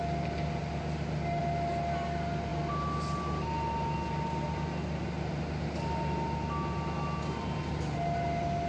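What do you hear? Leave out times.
A diesel-hauled passenger train approaches and runs through the station.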